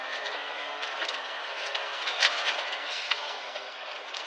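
Dodge Neon SRT-4 rally car's turbocharged 2.4-litre four-cylinder engine running at speed, heard from inside the cabin, with steady road noise. Frequent sharp ticks of stones and gravel strike the car's body on the loose surface.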